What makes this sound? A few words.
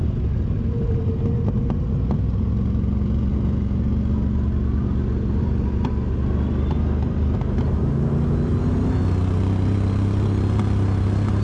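vehicle engine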